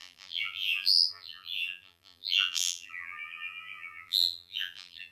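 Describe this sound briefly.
Budgerigar warbling and chirping: a rapid, near-continuous run of short chirps, clicks and chattering notes, with stretches of sliding, wavering warble.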